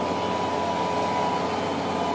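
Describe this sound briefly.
Challenger MT765C rubber-tracked tractor's diesel engine running steadily under load while pulling a plough, heard from inside the cab: a low, even drone with a steady high whine over it.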